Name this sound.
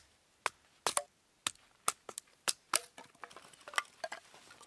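camp gear handling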